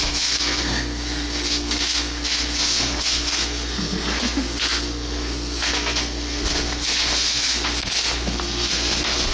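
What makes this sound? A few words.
cloth rubbing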